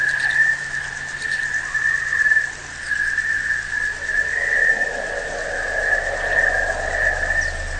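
A steady high-pitched drone, wavering a little. A softer, lower tone joins it about two and a half seconds in and fades out near the end.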